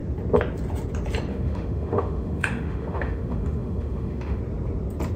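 Near-quiet room tone with a few faint, scattered clicks and ticks, the loudest a little under half a second in.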